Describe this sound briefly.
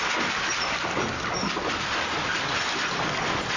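Dry goat feed pouring from a plastic bucket into a long wooden feed trough: a steady, loud rattling hiss of many small pieces striking wood as the pour moves along the trough.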